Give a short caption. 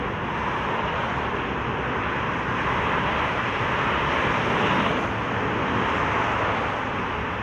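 Steady noise of dense motorway traffic.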